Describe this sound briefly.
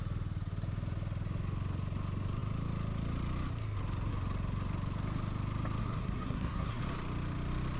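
A vehicle engine running steadily under way, with constant rushing road and wind noise. The engine's pitch dips a few times.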